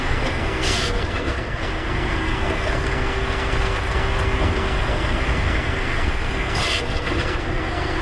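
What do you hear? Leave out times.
Firewood processor's engine and hydraulics running steadily, heard from inside the operator's cab, with wood cracking as logs are cut and split.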